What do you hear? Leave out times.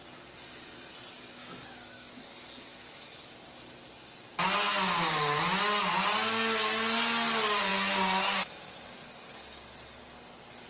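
Stihl two-stroke chainsaw cutting through logs: revved to full speed in several bursts, its pitch wavering up and down as the chain bites into the wood. It drops back to a steady idle between cuts.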